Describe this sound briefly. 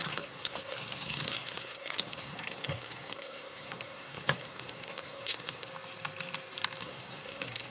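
Hands taking apart a benchtop milling machine's sheet-metal control box: scattered clicks, taps and small metal rattles as screws, the cover and the wiring are handled.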